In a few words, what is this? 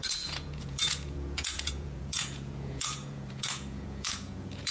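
arc welder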